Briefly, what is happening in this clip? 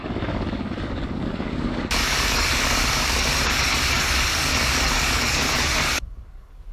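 Ka-52 attack helicopter in flight: a steady rotor and turbine rumble, heard close on the airframe with a loud rush of wind over the microphone. The sound changes abruptly between shots.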